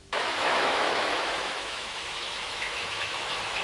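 Shower spray running, a steady hiss of falling water that starts abruptly about a third of a second in and eases off slightly.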